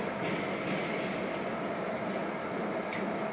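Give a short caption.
Machinery running steadily with a dense hum.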